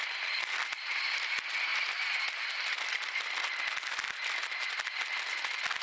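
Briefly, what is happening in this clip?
Mountain bike ridden over a rough trail, heard through a camera fixed to the rider or bike: a dense, steady crackle and rattle of tyres and frame, with a steady high whine underneath.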